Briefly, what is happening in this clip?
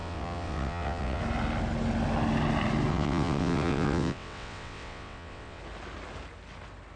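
Emergency vehicle siren with other vehicle noise, and two spells of much louder heavy low rumble that start and stop abruptly.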